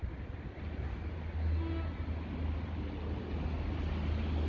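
Steady low rumble with a hiss above it: outdoor street background noise on a phone microphone, with no single sound standing out.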